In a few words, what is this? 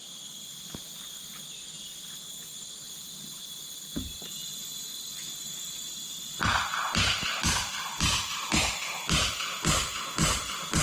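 hammer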